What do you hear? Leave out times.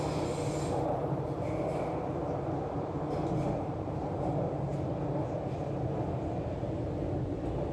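Running noise of an MTR Q-Train metro car heard from inside the carriage: a steady rumble of wheels on track.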